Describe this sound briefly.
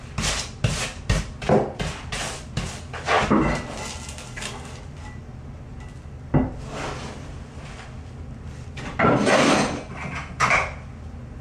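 Steel notched trowel scraping thinset mortar onto a shower curb in repeated irregular strokes.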